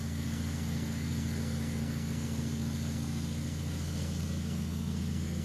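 Heavy truck's diesel engine running steadily under way, a deep continuous drone heard from inside the cab.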